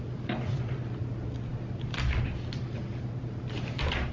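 A few short knocks and rustles of a sheet of paper being pressed down and lifted off a wooden table, the loudest about two seconds in and a double one near the end. A steady low hum runs underneath.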